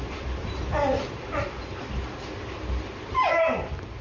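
Two dogs play-wrestling, giving short whimpering yips about a second in and a louder whine that falls in pitch near the end, over a steady low rumble.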